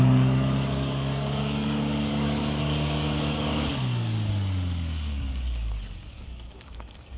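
UAZ-469 off-roader's engine held at steady high revs as it drives through mud. About four seconds in the revs drop away over a couple of seconds, and the engine then goes faint.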